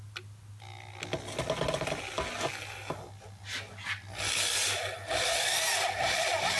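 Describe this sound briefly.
Power drill with a keyed chuck driving a number 6 wood screw through PVC pipe into plywood. The motor runs in two spells.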